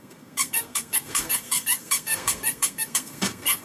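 A rapid run of short, high squeaks, about six a second, each bending down slightly in pitch, like something being rubbed or squeezed back and forth.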